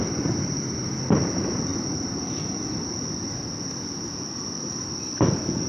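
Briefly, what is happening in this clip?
Distant aerial fireworks bursting.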